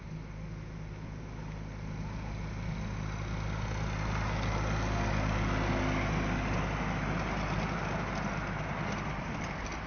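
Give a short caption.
Miniature railway train passing: the locomotive's engine hums steadily and the wheels run on the rails with some clicking.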